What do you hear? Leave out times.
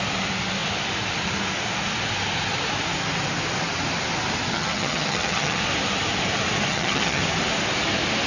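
Small waterfall pouring over a rock ledge into a plunge pool: a steady rush of falling water that grows slightly louder.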